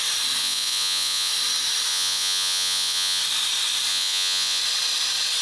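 Electric angle grinder running free with no disc fitted, a steady high-pitched whine at constant speed.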